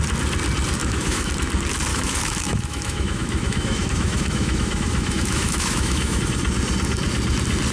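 High-speed inspection train cars rolling slowly past, a steady rumble of wheels on the track with a few faint clicks, and wind buffeting the microphone.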